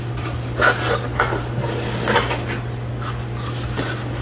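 Cardboard packaging being handled as an inner box lid is opened, with a couple of short knocks and rustles about a second in and a smaller one a little later. A steady low hum runs underneath.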